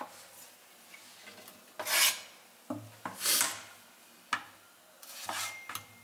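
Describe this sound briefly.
Kitchen knife chopping tomatoes on a plastic cutting board.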